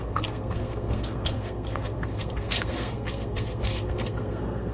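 A paintbrush dabbing and brushing watered-down Mod Podge onto tissue paper: a string of short, irregular soft swishes and taps over a steady low hum.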